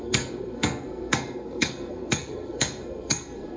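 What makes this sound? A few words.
hammer on anvil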